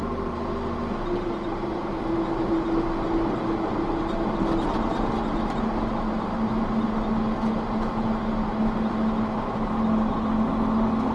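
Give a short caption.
Heavy truck's engine drone and road noise heard inside the cab while cruising on the highway. The engine's tones step to a new pitch a few times.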